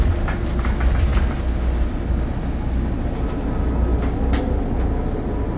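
Steady low rumble of a bus, heard from inside its cabin, with a few faint knocks.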